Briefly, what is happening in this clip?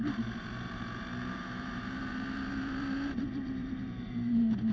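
Radical SR3's motorcycle-derived four-cylinder engine at racing revs: the engine note climbs steadily under a long pull.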